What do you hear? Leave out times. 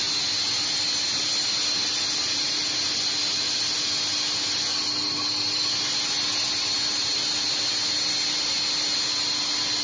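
Large floor-standing band saw running and ripping a thick wooden plank.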